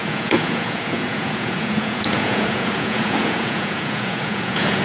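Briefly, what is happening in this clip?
Scattered sharp single clicks of a computer mouse and keyboard over faint steady hiss.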